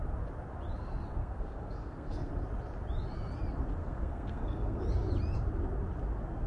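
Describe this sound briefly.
Small birds chirping in the trees: several runs of quick, high, repeated notes, with fainter single calls between them, over a steady low background rumble.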